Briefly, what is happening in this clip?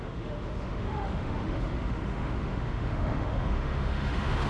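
Street traffic: a steady wash of cars and motor vehicles going by, with a heavy low rumble.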